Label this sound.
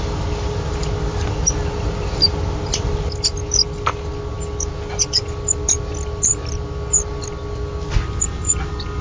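chirping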